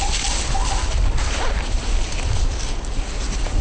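Rustling and scuffing of a climbing rope, leather gloves and dry leaf litter as the rope is gathered and threaded into a metal figure-eight descender, over a low rumble on the microphone.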